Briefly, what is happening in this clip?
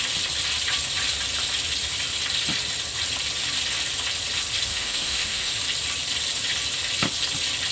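Steady hiss from a wok heating over a wood-fired stove.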